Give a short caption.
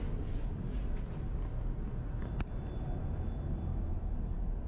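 Electric tram running, heard from inside the passenger car: a steady low rumble.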